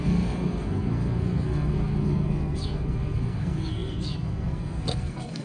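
An engine running steadily with a low hum that cuts off near the end, with a few light clicks over it.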